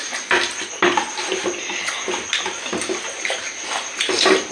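People eating roti by hand from steel plates: scattered short mouth smacks and clicks of chewing, with fingers tearing bread against the plates.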